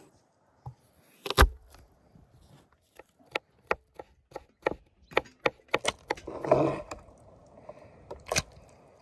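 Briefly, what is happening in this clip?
Kitchen knife chopping vegetables on a wooden cutting board: irregular quick strokes, with a few single, sharper knocks standing out.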